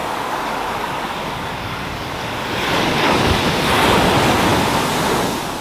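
Pacific Ocean surf breaking on a sandy beach: a steady wash of waves that swells as a wave breaks about halfway through, then eases off near the end.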